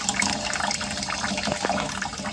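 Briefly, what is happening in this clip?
Tap water running steadily into a stainless steel sink, splashing and spattering as a small parrot is bathed under the stream.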